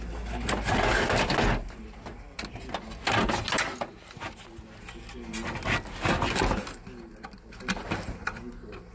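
Hands working at the back of a pickup's dashboard radio: irregular plastic clicks, rattles and rustling as the wiring connectors are unplugged, loudest in a cluster about a second or two in.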